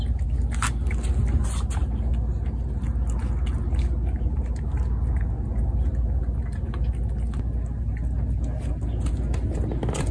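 Cats chewing canned wet cat food from a plate: faint, irregular wet clicks and smacks.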